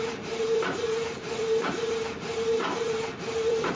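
Canon PIXMA TS3700 inkjet printer printing a nozzle check sheet: a pulsing motor hum with a short swish about once a second as the print-head carriage sweeps back and forth.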